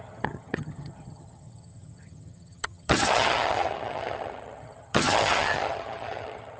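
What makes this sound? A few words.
rifle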